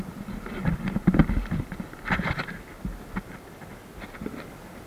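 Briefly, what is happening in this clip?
Irregular knocks, rubbing and one sharp click from handling on an inflatable rubber raft, over a faint steady wash of river water.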